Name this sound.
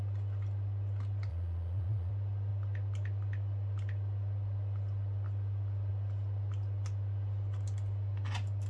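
hum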